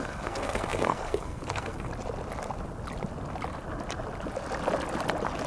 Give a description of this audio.
Waves on the Seine river, during the high tide.